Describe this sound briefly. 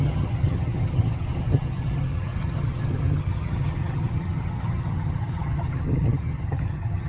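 2004 GMC 1500 pickup truck being driven at low speed, its engine running steadily with a low rumble.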